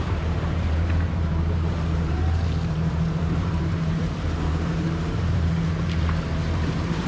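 A fishing boat's outboard motor running steadily under way, a low even hum over wind and water noise.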